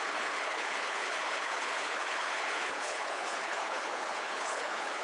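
Shallow river water rushing over stones: a steady, even rush.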